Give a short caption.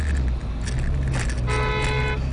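Steady engine and road drone heard inside a Ford Mustang's cabin.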